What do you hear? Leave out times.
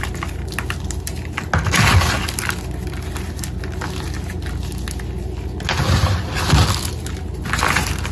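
Hands crushing and crumbling blocks of gym chalk in a bowl.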